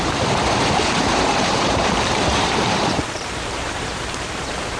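Rushing river water, a steady noisy rush that drops in level about three seconds in.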